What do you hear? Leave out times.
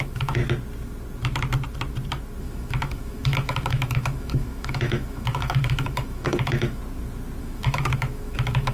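Typing on a Tofu60 mechanical keyboard with stock Drop Holy Panda tactile switches, a brass plate, plate and PCB foam, an acrylic case and MT3 keycaps: quick runs of keystrokes in bursts with short pauses between them.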